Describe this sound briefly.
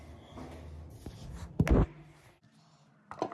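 Soft rubbing and scrubbing of a handheld facial cleansing brush on lathered skin, over a low steady hum.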